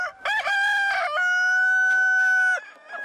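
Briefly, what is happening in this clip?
Roosters crowing.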